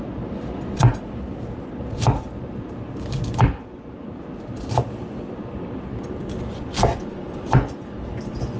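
A large kitchen knife cutting broccoli florets on a wooden cutting board: six sharp knocks of the blade striking the board, irregularly spaced.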